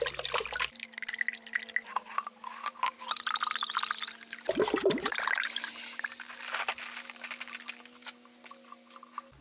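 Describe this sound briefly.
Wet scrubbing and sloshing inside a hollow cow horn as it is cleaned out by hand.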